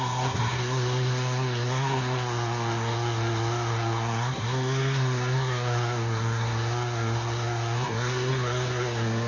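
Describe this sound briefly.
Small two-stroke chainsaw at full throttle cutting through an old mahogany trunk, its engine note wavering and dipping under the load of the cut.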